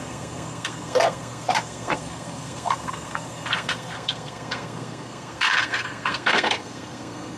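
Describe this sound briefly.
Scattered clicks and knocks of hand work on a residential gas meter's index head as it is swapped.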